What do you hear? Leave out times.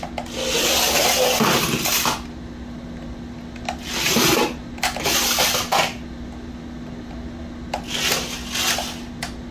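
Toy RC stunt car's small electric motors whirring in short bursts as it is driven, spun and flipped, its wheels and body rubbing and knocking on a laminate floor.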